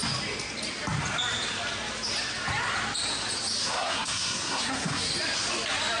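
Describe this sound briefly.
Volleyballs being hit and bouncing on an indoor court, with sharp smacks scattered through the rally and indistinct shouting voices echoing in a large gym hall.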